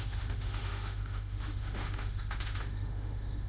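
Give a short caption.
Irregular light clicks and taps over a steady low hum.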